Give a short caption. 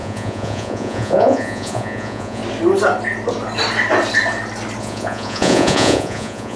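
Whey splashing and dripping while fresh sheep's-milk curd is squeezed by hand in plastic cheese moulds and a drained cheese is lifted out, with wet handling noises. A few short sharp knocks are heard, and a steady low hum runs underneath.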